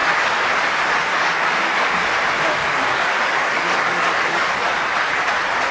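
Audience applauding steadily, with a few voices calling out from the crowd.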